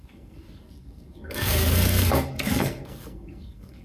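Jack industrial sewing machine running in one short burst of about a second, starting about halfway through, then a few shorter stitches as it slows and stops.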